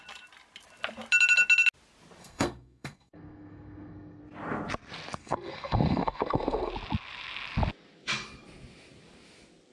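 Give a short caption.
An alarm beeping in short bursts, with some knocks and clatter.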